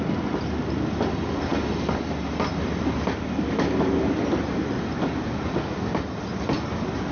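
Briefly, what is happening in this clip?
Diesel-hauled heritage train running on jointed track.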